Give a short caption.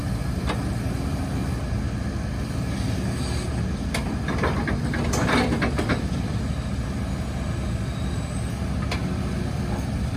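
2015 Hitachi ZX130-5N excavator's diesel engine running steadily under digging load.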